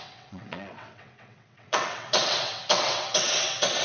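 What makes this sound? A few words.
hammer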